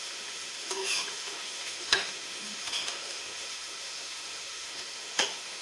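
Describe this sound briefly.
Halved boiled eggs and masala sizzling steadily in oil on a flat dosa tawa. A metal spatula scrapes and taps on the pan now and then as the pieces are turned.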